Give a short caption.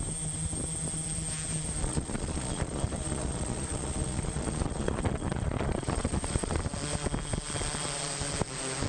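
Small camera drone's propellers and motors humming steadily with a high whine.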